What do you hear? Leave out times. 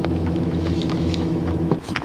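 Gladiator G9.8FHS outboard motor running at a steady low speed.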